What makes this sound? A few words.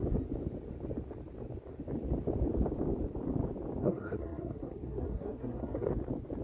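wind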